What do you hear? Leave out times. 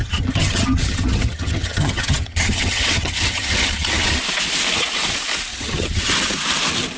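Hands working on car interior trim: a rapid run of clicks, knocks and low thumps as panels and tools are handled, with rustling throughout.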